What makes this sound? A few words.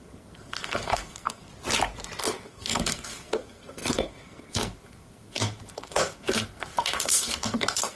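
slime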